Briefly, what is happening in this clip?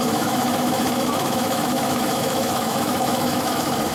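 Machinery running with a steady motor hum made of several tones, its pitch and tone changing abruptly a few times.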